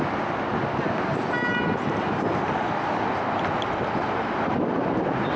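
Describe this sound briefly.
Busy city street traffic: engines and tyres running steadily.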